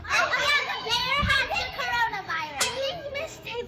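Several children talking and calling out over one another in high voices, with a short thump about one and a half seconds in.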